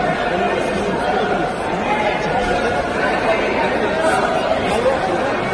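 Crowd chatter: many men's voices talking over one another at once in a large indoor hall, a steady babble with no single voice standing out.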